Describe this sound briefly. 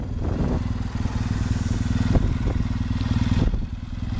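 Kawasaki W650's air-cooled vertical-twin engine idling steadily through an early-type Nasert Trad aftermarket muffler with no catalytic converter. The exhaust note is deep and even.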